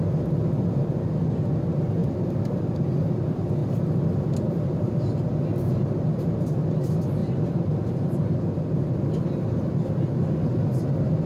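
Steady low cabin rumble inside an Airbus A330-200 airliner, with faint light rustles and ticks of paper leaflets being handled.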